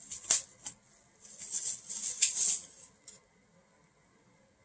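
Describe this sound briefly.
Mail package being opened by hand.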